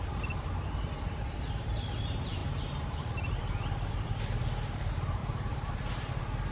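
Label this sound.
outdoor ambience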